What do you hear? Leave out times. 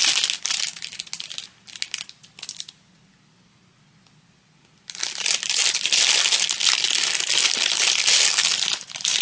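Thin plastic food and product wrapping crinkling as it is handled, in several bursts.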